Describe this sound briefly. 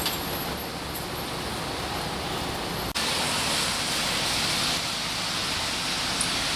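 Steady street-traffic noise with the low rumble of idling vehicles.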